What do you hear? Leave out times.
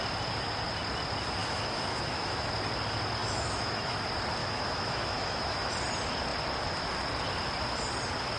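Outdoor ambience: a steady high-pitched insect drone over a constant background hiss.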